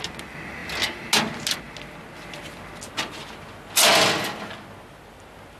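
Metal letter-slot flap of a street post box being worked as a letter is posted: a few small clicks, then a louder clack of the flap a little after three and a half seconds in.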